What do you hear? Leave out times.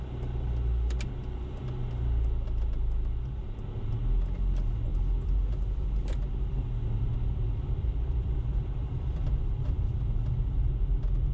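A car driving steadily: a low, even rumble of tyre and engine noise, with a few faint ticks.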